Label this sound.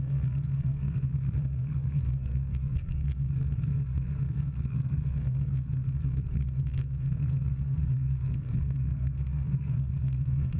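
bicycle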